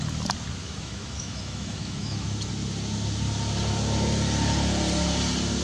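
A steady low engine hum, growing a little louder around four to five seconds in, with a single sharp click about half a second in.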